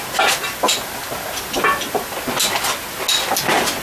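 Scattered light clicks and taps at an uneven pace, a few a second, with the sharpest one about three seconds in.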